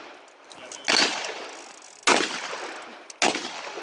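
Three revolver shots, about a second apart, each sharp crack followed by a fading echo.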